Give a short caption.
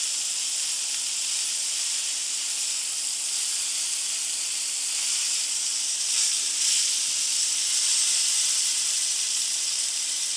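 Venison steaks searing in hot oil in a frying pan: a steady sizzle, swelling a little at times, as the steaks are turned and moved with metal tongs.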